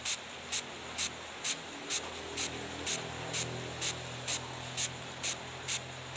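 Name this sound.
spray bottle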